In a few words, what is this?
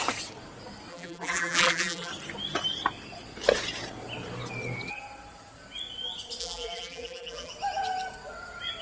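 leaves rustling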